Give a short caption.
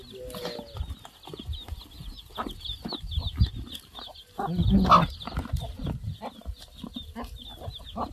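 Goats and sheep bleating now and then amid irregular knocks and shuffling, over a steady high chirping in the background.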